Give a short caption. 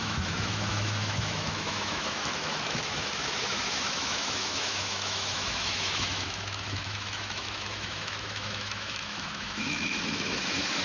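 Model trains running on a layout.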